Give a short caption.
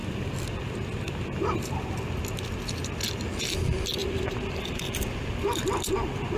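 Fishing pliers and a crankbait's hooks clicking and rattling in the mouth of a caught bass as the lure is worked free: scattered light metallic clicks over steady background.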